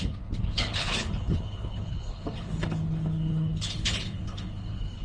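A vehicle or machine engine running with a steady low rumble, with a few short hissing bursts over it.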